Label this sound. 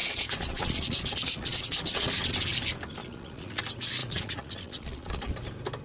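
goldfinch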